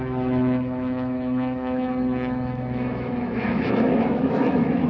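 Aerobatic biplane's piston engine and propeller in flight. A steady droning note gives way about three seconds in to a rougher, louder, noisier sound as the plane manoeuvres.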